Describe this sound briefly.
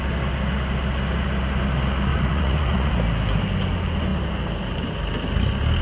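Diesel tractor engines running as the tractors drive about, the engine note rising and falling several times as they speed up and slow down.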